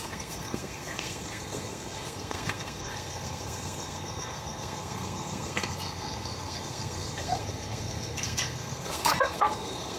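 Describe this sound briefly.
Battery-caged laying hens over a steady hum.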